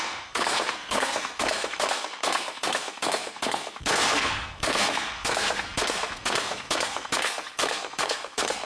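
Glock pistol fired in steady semi-automatic shots, about twenty of them at roughly two a second with one short pause midway, each shot trailing off in an echo.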